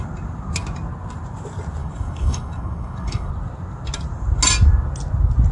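Cast iron Dutch oven being set down on charcoal briquettes: a few light metallic clinks from the pot and its wire bail handle, the sharpest and loudest about three-quarters of the way through, over a low rumble.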